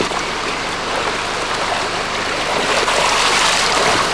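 Splashing of a person wading and thrashing through shallow stream water, over the steady rush of the flowing stream. The splashing grows louder about three seconds in.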